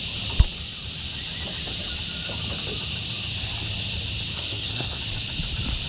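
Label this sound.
insects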